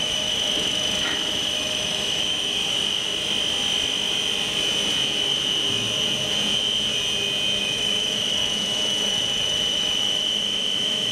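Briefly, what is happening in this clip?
SG300 industrial meat grinder running under load as it grinds frozen meat blocks: a loud, steady mechanical din with a high-pitched whine held throughout.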